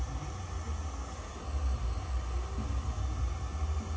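Handheld hair dryer running, a steady rush of blown air with a low, fluttering rumble underneath.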